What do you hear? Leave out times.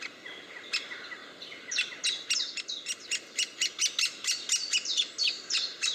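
Great spotted woodpecker nestling calling from its nest hole.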